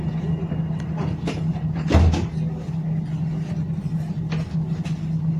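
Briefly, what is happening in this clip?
Inside a moving tram: a steady hum from the running tram.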